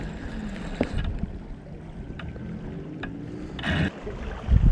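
Spinning reel being cranked on a fishing rod to retrieve line against a heavy load, with handling clicks and knocks. Wind buffets the microphone throughout.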